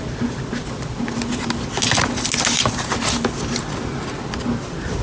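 Trading cards being handled in a stack: a few short rustles and clicks about one and a half to three seconds in, over a faint low hum.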